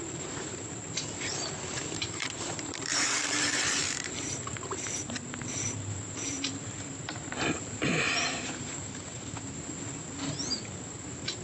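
A steady high-pitched insect drone, broken by a few sharp knocks and two louder rustling bursts, about two and a half seconds in and about seven and a half seconds in.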